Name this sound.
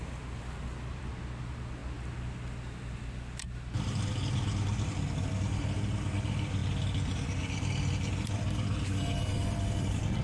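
motor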